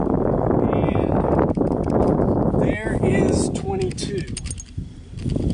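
Wind rumbling on the microphone through the first half. Past the middle there are a few short vocal sounds and grunts, and then some light clicks.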